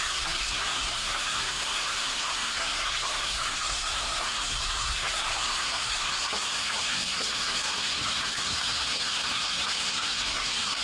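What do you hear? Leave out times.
Steady trickle of running water, an even fine-textured hiss, with an uneven low rumble of wind on the microphone underneath.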